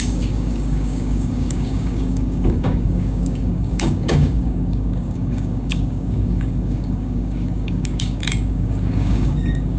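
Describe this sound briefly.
Cooked crab shell being cracked and picked apart by hand, with scattered sharp cracks and crunches and some chewing, over a steady low hum.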